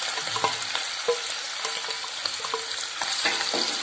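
Pieces of spice-marinated yellowfin tuna sizzling in hot oil with curry leaves, just tipped into the pan, with scattered pops and crackles and the scrape of a wooden spatula moving the pieces about.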